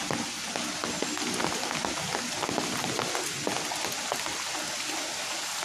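Light rain falling: a steady hiss with irregular sharp ticks of drops landing close by.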